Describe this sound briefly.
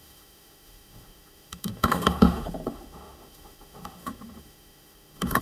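A small bass being lifted out of the water into a kayak.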